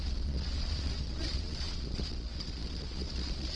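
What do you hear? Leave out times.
A small boat's outboard motor running steadily at low pitch, with wind buffeting the microphone and water rushing past the hull.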